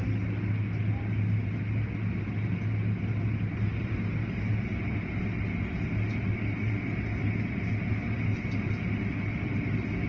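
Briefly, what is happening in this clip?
Automatic tunnel car wash heard from inside the car: a steady low machinery hum under water spray and cloth wash strips brushing and slapping over the body and glass.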